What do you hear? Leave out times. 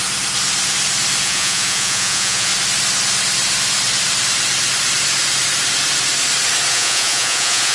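Stone bridge saw's water-cooled diamond blade cutting a block of Takine granite, running steadily: a motor hum under the hiss of the blade grinding through the stone.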